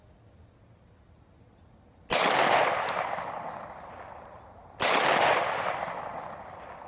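Two shots from a Glock 19 9mm pistol, about two and a half seconds apart, each followed by a long echo that dies away over a couple of seconds.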